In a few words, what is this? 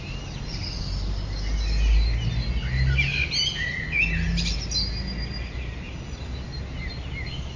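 bird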